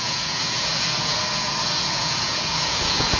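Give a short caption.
Large sawmill band saw running and cutting lengthwise through a log, a steady hiss of the blade in the wood over a steady whine.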